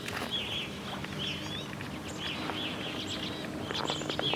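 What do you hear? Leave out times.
A flock of evening grosbeaks calling.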